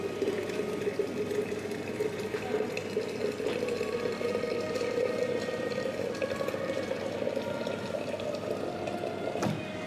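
Water running from a stainless-steel water boiler's tap into a vacuum flask, the filling note rising slowly as the flask fills. Near the end there is a sharp knock as the tap is shut off, and the flow stops.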